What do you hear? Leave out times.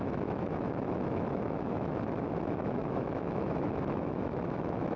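Steady rush of airflow and engine noise from a Quest Kodiak's turboprop in flight, heard through a camera mounted outside on the wing with wind buffeting the microphone.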